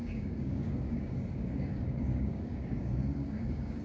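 Hong Kong Light Rail Phase 5 train running between stops, heard from inside the car: a steady low rumble of wheels on rail and running gear.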